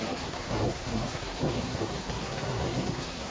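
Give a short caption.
Steady rain falling, with scattered drops ticking close by, over a low rumble of thunder that swells and fades.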